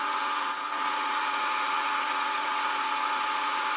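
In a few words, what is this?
metal lathe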